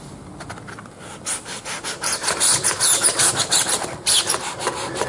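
Long knife paring slivers off a saddle knee-roll block, thinning it down in quick, repeated scraping strokes that start about a second in.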